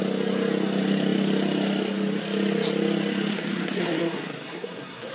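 A motor vehicle engine running at a steady pitch, dying away about three and a half seconds in.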